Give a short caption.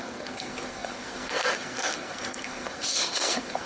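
A few soft cracks and wet squishes as a lobster shell is pried apart by hand.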